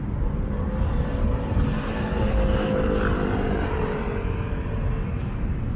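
City street noise with one engine passing by, its sound swelling about one and a half to three and a half seconds in and then fading.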